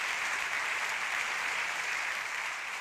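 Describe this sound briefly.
Audience applauding steadily, many hands clapping at once.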